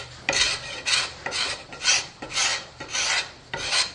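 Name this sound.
wood scraper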